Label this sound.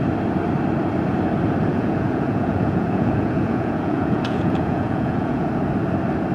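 boat engine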